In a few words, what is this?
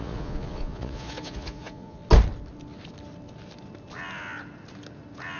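car door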